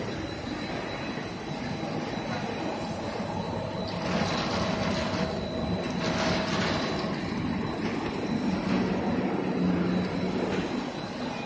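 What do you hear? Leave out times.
Steady running noise of a twin-screw-extruder puffed-snack production line: the motors, fans and conveyors of the stainless steel dryer running together, with a thin high whine over a low hum.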